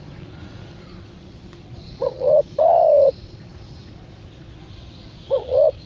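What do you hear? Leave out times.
Spotted dove cooing: about nine low coo phrases in quick succession.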